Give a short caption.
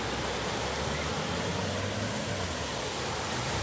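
Steady rushing wash of floodwater flowing across a flooded street, with the low rumble of cars driving through the deep water.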